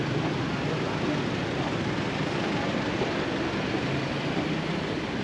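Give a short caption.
Busy city street noise.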